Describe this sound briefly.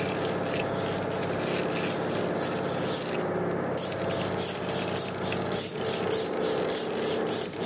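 Water-hydraulic drive of an artificial-muscle robotic arm running.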